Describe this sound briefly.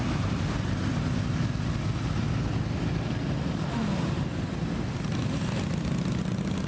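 A convoy of many motorcycles, mostly cruisers and large touring bikes, riding past one after another. Their engines run continuously, with engine notes rising and falling as each bike goes by.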